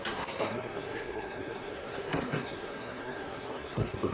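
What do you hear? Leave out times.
Kitchen dish-and-utensil clatter: a few scattered knocks and clinks of a glass bowl, plate and utensils as fried plantain slices (tostones) are handled and set into the bowl.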